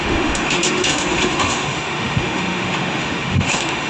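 Light clicks and taps of hands handling a new printer's plastic body and peeling off its blue packing tape, with a sharper knock a little past three and a half seconds in. A faint steady hum lies underneath.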